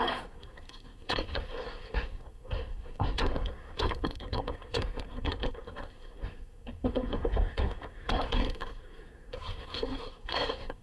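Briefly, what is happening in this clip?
Handling noise as a camera is moved and set on a new spot: irregular knocks, clicks and rubbing.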